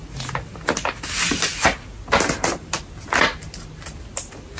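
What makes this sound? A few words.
paper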